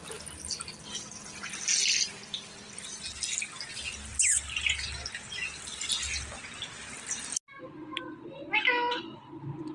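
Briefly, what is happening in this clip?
Rose-ringed parakeet calling: a few short sharp squawks in the first part.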